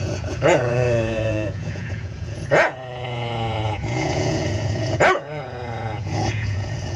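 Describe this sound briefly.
An aspin dog in a wire crate growling over and over.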